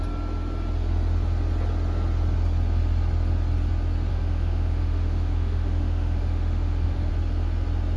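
Goodman air-conditioning condensing unit running: a steady low hum from the compressor under the even rush of the condenser fan, the system running in cooling after being recharged with R-410A.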